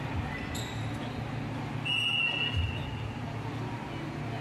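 Basketball game ambience in a gym: a steady murmur from the hall, with a ball bouncing on the court a couple of times and a short, high, shrill tone lasting under a second about two seconds in.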